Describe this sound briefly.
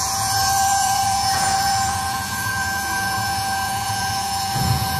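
High-speed spindle of a CNC micro-hole drilling machine running with a steady whine while drilling tiny holes in a copper tube, over a steady hiss.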